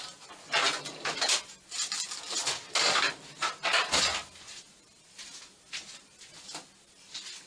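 Someone rummaging through craft supplies off to the side: a run of rustles, clatter and knocks as things are moved and picked up for about five seconds, the loudest knocks near the middle, then a few faint clicks.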